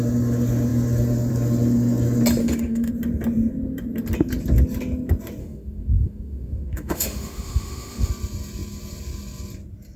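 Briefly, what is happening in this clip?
Claw machine working through a grab.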